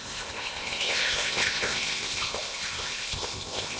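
Already-cooked lamb pieces sizzling in hot oil in a frying pan, the hiss of the frying growing louder about a second in.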